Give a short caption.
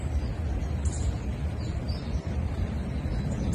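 Wild birds chirping a few times in short high calls over a steady low rumble.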